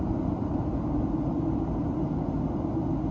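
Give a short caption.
Steady cabin noise inside a Boeing 737-800 in flight: a low, even rumble of its engines and the air rushing past the fuselage, unchanging throughout.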